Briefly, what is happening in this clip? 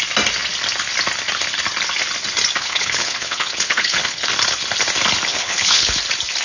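Slices of tofu sizzling in hot oil in a wok. The sizzle starts abruptly as the first slice goes in and grows louder as more slices are laid in, with a few knocks of metal tongs against the pan.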